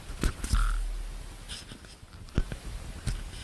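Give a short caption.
Handling noise on the HTC RE camera: a handful of sharp clicks and taps with light scraping between them, over a faint low rumble. The owner traces such noises to something loose inside the camera that rattles.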